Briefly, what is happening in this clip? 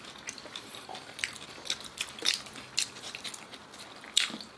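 Close-up crunching and chewing of crispy air-fried lechon kawali, the crackling pork skin giving sharp, irregular crunches.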